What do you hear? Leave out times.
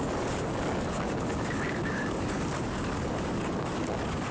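Steady rushing noise of riding an e-bike through city traffic: wind buffeting the microphone over road and traffic noise, at a constant level.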